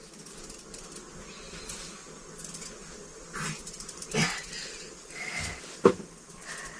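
Knife peeling a potato over a plastic basin: soft scraping with a few light taps, the sharpest about five and a half seconds in.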